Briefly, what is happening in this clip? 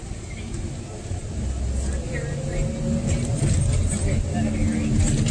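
Engine and running rumble of a moving vehicle heard from on board, with scattered knocks and rattles; the engine note rises and falls a couple of times.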